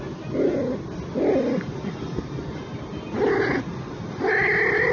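Domestic cat meowing four times, short pitched calls spread over a few seconds, the last one longer and louder than the others.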